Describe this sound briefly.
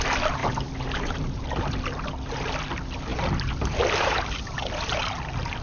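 Water splashing and gurgling along the hull of a Melonseed sailing skiff under way, with irregular slaps of small waves and wind rumbling on the microphone.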